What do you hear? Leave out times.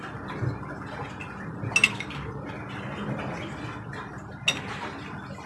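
Ring spanner clinking against the steel delivery valve holders of a Mitsubishi 8DC11 fuel injection pump as they are refitted and tightened.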